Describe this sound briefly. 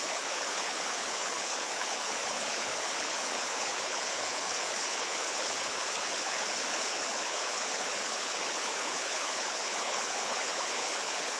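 River rapids rushing steadily, a constant hiss and rush of white water.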